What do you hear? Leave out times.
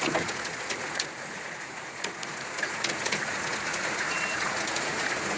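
Heavy rain with hail: a steady, dense hiss of downpour on a waterlogged street, peppered with many sharp ticks of hailstones striking.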